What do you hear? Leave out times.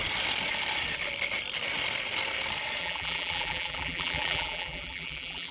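Handheld angle grinder cutting into a bicycle lock: a harsh, steady metal-grinding noise that eases off briefly a few times and bites in again.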